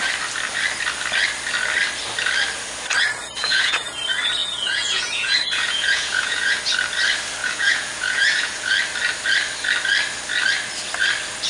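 Toucans calling: a steady run of short, frog-like croaking notes, about two to three a second.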